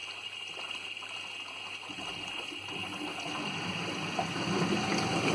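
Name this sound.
dishwasher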